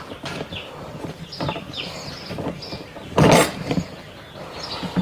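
Hard plastic parts of a chick waterer being handled and fitted by hand: scattered light knocks and rattles, with one louder clatter about three seconds in.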